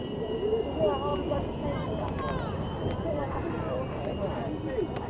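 Several people chattering indistinctly, over a steady low rumble with a thin high whine, likely from the ride's machinery.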